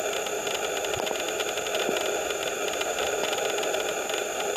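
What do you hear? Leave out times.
A motor running steadily in the background, with a few sharp clicks.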